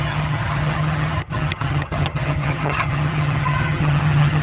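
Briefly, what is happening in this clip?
Steady low traffic rumble, with a few light metallic clinks from small metal parts and hand tools being handled.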